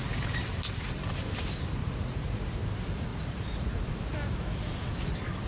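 A duck struggling in leafy undergrowth: rustling and a sharp snap about a second in, over a steady low rumble. The duck then goes still and only the rumble remains.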